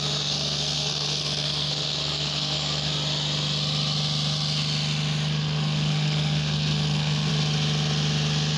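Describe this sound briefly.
John Deere 5039D's three-cylinder diesel engine running hard and steady under heavy load as the tractor drags an implement through dry soil, with a steady hiss of churned dirt from the rear tyres.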